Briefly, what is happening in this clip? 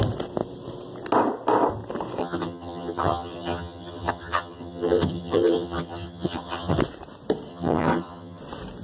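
Plastic baby bottle and its cap being handled: irregular clicks, taps and knocks of plastic with rustling, close to the microphone.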